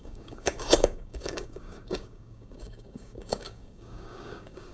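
A small cardboard product box being handled and turned over in the hands: several sharp clicks and taps of card with light scraping between them, the loudest about a second in.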